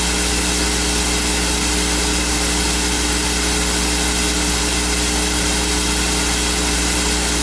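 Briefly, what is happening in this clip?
Steady loud hiss with a constant electrical hum underneath, unchanging throughout and with no voice coming through: an audio signal fault in the microphone feed, masking the spoken reading.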